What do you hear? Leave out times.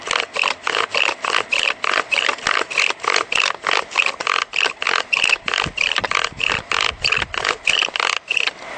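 Bow drill for friction fire: a willow spindle, turned by a pine bow with a nylon cord, grinding in a willow hearth board.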